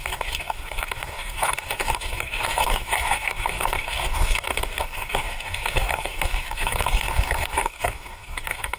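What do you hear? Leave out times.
Lapierre Spicy full-suspension mountain bike descending rocky singletrack at speed: tyre noise over loose stones, a steady rush of air, and frequent sharp clatter and knocks as the bike hits rocks.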